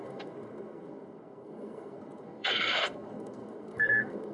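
Steady road and drivetrain noise inside a Ferrari Roma's cabin on the move. A bit over halfway a short, loud hiss of noise cuts in for under half a second, and near the end a single short high beep sounds.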